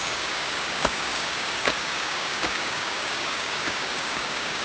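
Small hatchet chopping into soil at the base of a burdock plant to dig out the root: about six sharp strikes, roughly one a second, over a steady background hiss.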